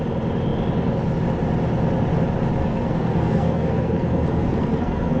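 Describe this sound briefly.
Isuzu 2PG-LV290N3 city bus under way: the diesel engine note rises and falls several times as the bus accelerates and eases off, over steady road noise.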